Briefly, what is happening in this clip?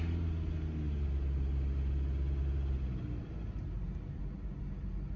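Volkswagen 1.9 TDI ALH four-cylinder turbodiesel heard from inside the cabin, pulling hard under acceleration on freshly fitted injector nozzles.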